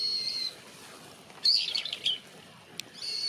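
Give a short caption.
Black kites calling.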